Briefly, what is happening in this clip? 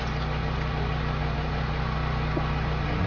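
Small gas engine on a Wolfe Ridge 28 Pro hydraulic log splitter running steadily, with a few sharp cracks and knocks from the wood.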